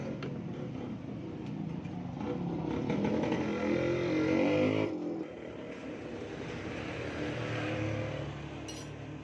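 A small motorcycle engine running close by revs up to a peak about four and a half seconds in and drops off sharply. It then rises again more gently and eases down, with a brief click near the end.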